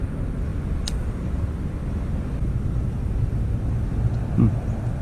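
Steady low outdoor rumble, with a single sharp click about a second in and a brief low vocal sound near the end.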